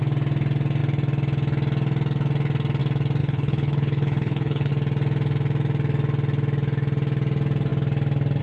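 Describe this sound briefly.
Engine of a motorized outrigger boat running steadily under way, a loud, even hum with no change in speed.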